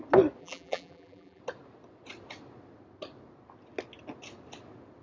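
A loud plastic clack about half a second in, then a scattered run of light clicks, as a Nerf blaster is handled, primed and fired.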